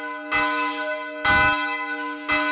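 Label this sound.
church bell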